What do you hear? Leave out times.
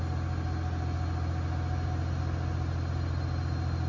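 Riverboat's engine running steadily while under way, a loud, even, deep drone.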